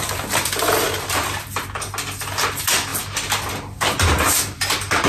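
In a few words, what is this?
vacuum cleaner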